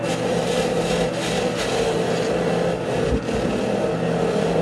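Wood lathe running with a steady motor hum while a hand-held turning tool scrapes and cuts a spinning block of pink foam, throwing off chips; the scraping hiss is densest in the first few seconds.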